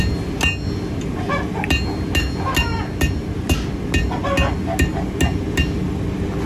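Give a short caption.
Hand hammer striking a red-hot quarter-inch garage door spring of high-carbon steel laid over a hardy cutter in the anvil, cutting into it to knock a piece off.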